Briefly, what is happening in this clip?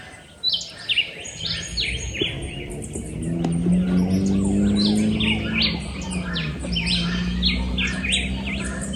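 Birds chirping repeatedly, many short calls one after another.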